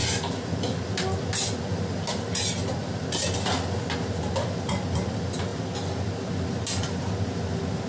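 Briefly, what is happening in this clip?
A spoon stirring and clinking against a pan of masala gravy on the stove: irregular light clinks and scrapes.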